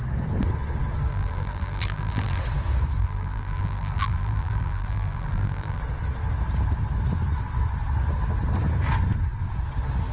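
Strong wind buffeting the microphone as a dense, steady low rumble, with a faint steady whine and a few brief knocks.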